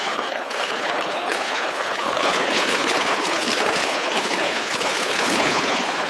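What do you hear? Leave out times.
Many fireworks and firecrackers going off at once: rapid, overlapping bangs and crackles without a break.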